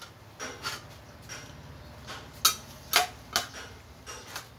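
Irregular sharp knocks of a knife cutting raw beef on a thick wooden chopping block, mixed with clinks of a metal spatula against a steel pan. A faint steady low hum runs underneath.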